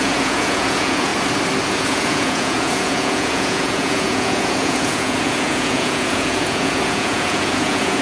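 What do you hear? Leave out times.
Steady drone and airflow rush of a tunnel ventilation fan blowing air through a flexible duct, with a constant hum.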